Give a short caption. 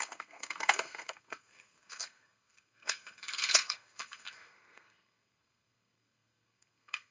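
Plastic toy pieces, LEGO bricks and a clear plastic box, being handled and moved about: bursts of clicks, taps and light rattles, with two quiet pauses along the way.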